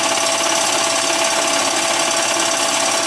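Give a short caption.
Home-movie film projector running.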